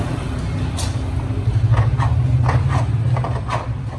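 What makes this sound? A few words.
tin snips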